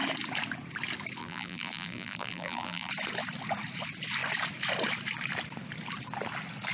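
Hands splashing and dabbling in shallow, muddy paddy water as children grope for fish, with irregular small splashes and wading sloshes.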